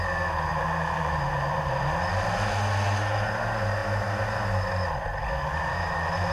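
A drone's electric motors and propellers running in flight, heard close from its onboard camera: a steady buzzing drone whose pitch sags, climbs again and dips briefly as the craft manoeuvres.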